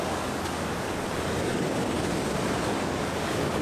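Ocean surf washing up the sandy beach and breaking on rocks: a steady rush of noise that swells about one and a half seconds in. A short vocal call begins right at the end.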